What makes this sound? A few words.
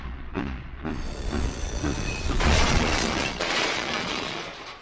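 toy train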